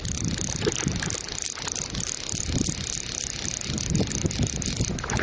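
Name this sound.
fishing reel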